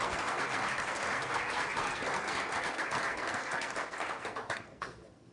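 Audience applauding in a meeting room: dense clapping that thins out and stops about five seconds in.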